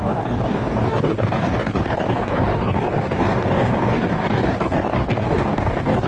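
Many horses galloping, a dense patter of hoofbeats over a steady rush of wind noise on the microphone.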